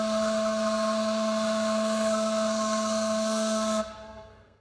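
A ship's horn sounding one long, steady blast that cuts off abruptly about four seconds in, with a brief echo after it.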